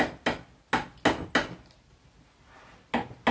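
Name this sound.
hammer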